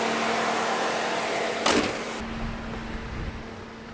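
Ford F-150 pickup's engine idling with the air conditioning running: a steady hum under an even hiss. A sharp knock comes about one and a half seconds in, after which the hiss drops away and a lower, muffled rumble from inside the cab remains.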